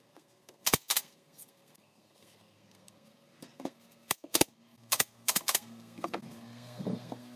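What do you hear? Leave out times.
Pneumatic brad nailer firing nails into a pine pallet-wood frame: a run of sharp, irregular shots, some in quick pairs, mixed with the knock of wood handled on the bench.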